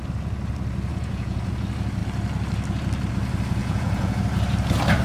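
Pickup truck engine running at low speed as it backs a boat trailer down a launch ramp, a steady low hum growing slowly louder. A short high-pitched squeal comes near the end.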